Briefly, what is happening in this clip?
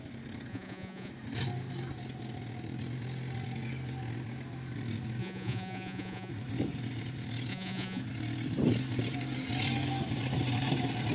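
Engine of a tracked farm carrier loaded with rice sacks running across the field, its low steady hum swelling and easing, with scattered knocks and clanks.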